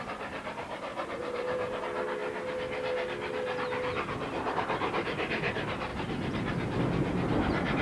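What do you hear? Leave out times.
Steam tank locomotive No. 29, an 0-6-2T, chuffing with its train as it approaches. Its exhaust beats grow louder as it nears.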